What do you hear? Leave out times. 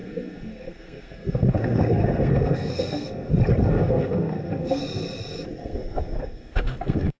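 A diver breathing through a regulator underwater.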